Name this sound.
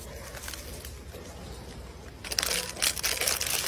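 plastic wrapper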